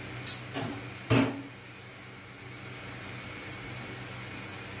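A steady motor hum runs throughout. Two light clicks come early, then one louder sharp knock just over a second in.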